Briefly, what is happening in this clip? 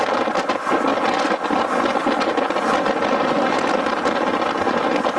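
Steady noise of a car driving at speed, with wind rushing over the microphone.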